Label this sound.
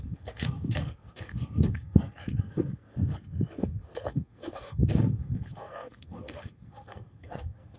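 footsteps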